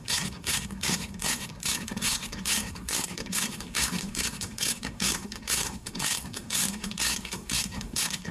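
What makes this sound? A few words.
ratchet wrench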